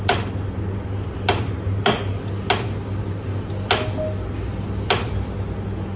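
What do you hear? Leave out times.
Druck DPI 612 calibrator's built-in pump raising pressure.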